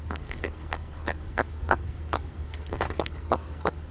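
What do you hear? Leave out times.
Handling a small jack crevalle out of the water.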